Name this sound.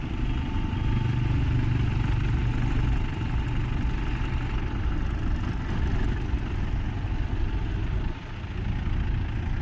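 vehicle engine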